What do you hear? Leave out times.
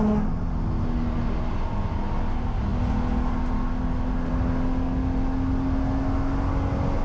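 BMW E36 M3 inline-six engine heard from inside the cabin at full throttle on track.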